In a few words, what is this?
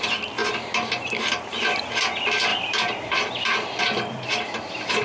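bolt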